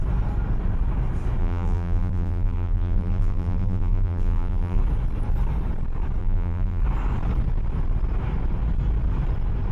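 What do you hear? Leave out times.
Road and engine noise heard inside a moving taxi's cabin: a loud, steady low rumble, with a couple of brief louder swells of traffic noise.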